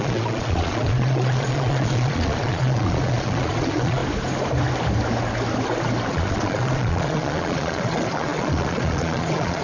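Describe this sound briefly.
Shallow stream running and trickling over rocks, a steady wash of water sound. A low hum comes and goes underneath.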